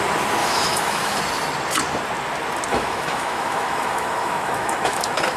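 Light rain falling, a steady even hiss, with a few sharp taps about one and a half, two and a half and five seconds in.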